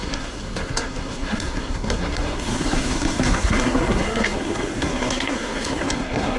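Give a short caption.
Mountain bike riding over rough trail.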